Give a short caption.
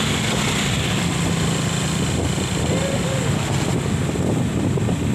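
Steady low drone of a motorbike engine and road noise heard while riding in traffic, with a noisy rush over it and the engines of surrounding motorcycles.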